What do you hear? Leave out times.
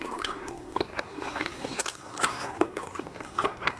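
Close-miked chewing of cheese-sauced loaded fries.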